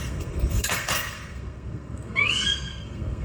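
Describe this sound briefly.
Ladle and spoons clinking against ceramic soup bowls a few times.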